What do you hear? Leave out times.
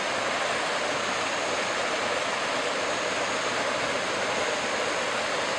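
Steady rush of flowing water.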